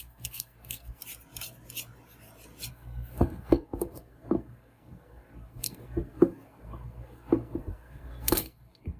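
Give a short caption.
Handling noise from a microphone and its small tripod desk stand being fitted together by hand: a run of small plastic and metal clicks, taps and rubs.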